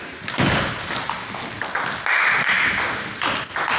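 Table tennis rally: the ball clicking off the rackets and bouncing on the table at irregular intervals of about a second, each hit echoing briefly in the sports hall, some with a low thump. A short high squeak comes about three and a half seconds in.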